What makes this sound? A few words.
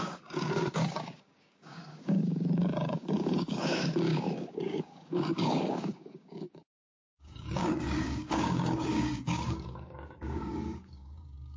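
tiger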